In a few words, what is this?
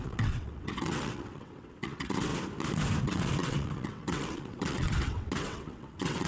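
fireworks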